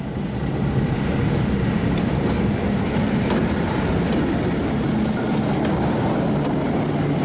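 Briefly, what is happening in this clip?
BB 63000-class diesel shunting locomotive running as it draws closer, its engine growing steadily louder.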